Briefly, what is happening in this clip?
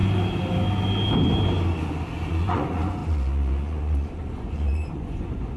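Heavy cargo truck's diesel engine running at low revs as the truck pulls slowly up a ferry loading ramp, its deep rumble swelling and easing.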